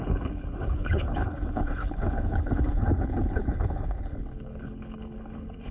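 Underwater sound through a submerged action camera: a muffled rush of water with scattered clicks and crackles, easing off about halfway through.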